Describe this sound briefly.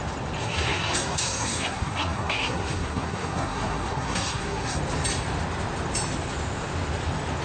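Freight train's tank cars and covered hoppers rolling past: a steady rumble of steel wheels on rail with irregular clacks as the wheels cross rail joints.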